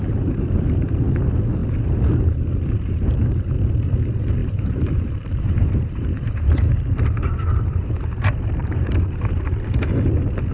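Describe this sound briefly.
Mountain bike rolling over a loose, stony dirt track, heard from the bike. A steady low rumble of tyres on gravel and wind on the microphone, with frequent small clicks and rattles from stones and the bike.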